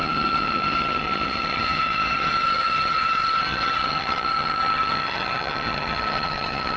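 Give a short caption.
Hawker Siddeley Harrier's Pegasus turbofan whining on the ground, a steady high-pitched tone.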